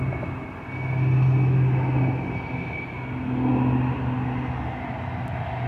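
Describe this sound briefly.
Saab 2000 turboprop climbing out after takeoff: the low drone of its propellers and turbine engines grows louder, swelling and dipping unevenly as it passes overhead.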